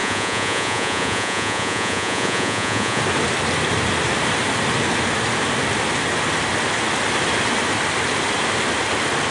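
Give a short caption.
Heavy downpour: the steady, even hiss of rain falling.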